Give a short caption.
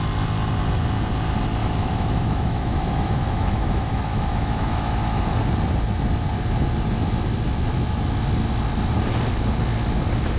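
Motorcycle engine running steadily at road speed, with wind rushing over the camera's microphone.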